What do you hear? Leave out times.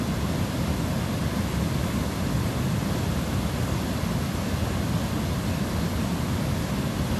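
River water rushing over a low stepped weir and through rapids, a steady, full rushing that does not let up.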